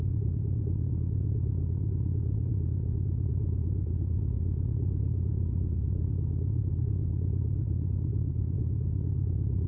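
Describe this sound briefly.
2003 Mitsubishi Lancer Evolution VIII's turbocharged 2.0-litre 4G63 inline-four idling steadily, through a catless 3-inch turbo-back RK titanium exhaust, with GSC S1 camshafts.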